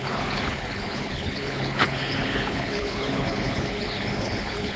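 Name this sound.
ambience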